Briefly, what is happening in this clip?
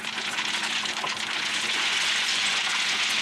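Washed stone pouring out of an excavator bucket, a dense clatter of many small stones landing on a stone bed, over the steady running of the excavator's engine.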